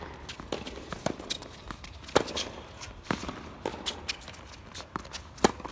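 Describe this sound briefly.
Tennis rally on a hard court.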